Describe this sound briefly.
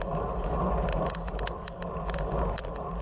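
Wind rumbling over the action camera's microphone as a road bicycle rides at speed, with steady tyre-on-asphalt noise and many small clicks and rattles throughout.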